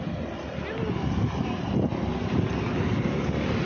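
Low rumble of street traffic, growing louder over the first couple of seconds, mixed with wind buffeting the phone's microphone.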